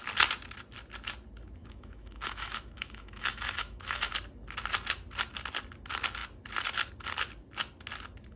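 Plastic 4x4 speed cube being turned quickly by hand: rapid clicking and clacking of the layers in short runs of turns, with brief pauses between the runs.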